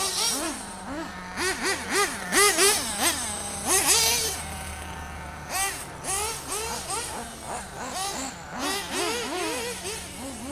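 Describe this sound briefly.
Several radio-controlled cars running on a track, their motors revving up and down quickly with the throttle.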